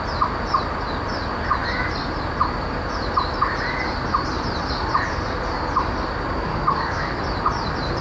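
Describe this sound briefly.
Forest ambience of birdsong and insects.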